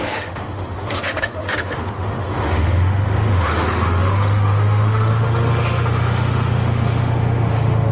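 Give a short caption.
Soviet-built tank driving past close by.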